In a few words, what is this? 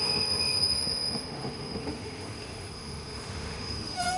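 passenger train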